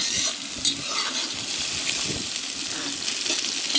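Sliced onions sizzling as they fry in oil in a cast-iron kazan, stirred with a metal skimmer that scrapes and clinks against the pot.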